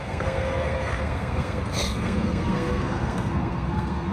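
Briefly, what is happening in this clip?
Low, steady rumble of a motor vehicle's engine and tyres on a road.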